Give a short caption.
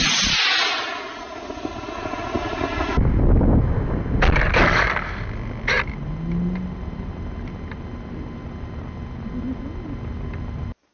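Model rocket launch: a short beep and a click.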